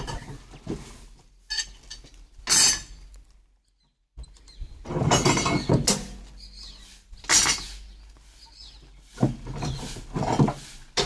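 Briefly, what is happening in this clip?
Steel power-weeder parts being handled, clinking and knocking against each other at irregular moments, with rustling between.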